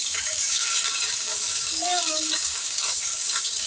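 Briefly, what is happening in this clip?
Pork chipolata sausages sizzling as they deep-fry in hot oil in a frying pan: a steady high hiss with scattered small crackles.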